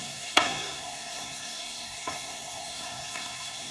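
Beef-broth sauce sizzling in a stainless steel sauté pan while a wooden spatula stirs it, with the spatula knocking sharply against the pan about half a second in and lightly twice more later.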